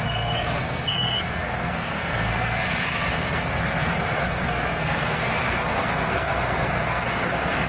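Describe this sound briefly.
Takeuchi compact track loaders' diesel engines running steadily while grading dirt.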